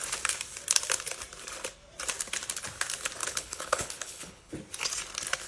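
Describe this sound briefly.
Plastic wrappers of 2021 Mosaic football cello packs crinkling as a stack of packs is handled and shuffled by hand: rapid crackles, with two brief pauses.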